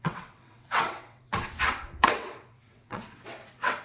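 A wide steel drywall knife spreading and scraping setting-type joint compound (hot mud) across a drywall wall in repeated strokes, about one every half second. It is laying on a thick first coat over the damaged patch.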